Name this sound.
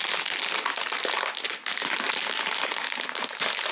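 plastic packaging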